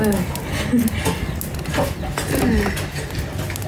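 Low, brief voices with a few short clicks and knocks.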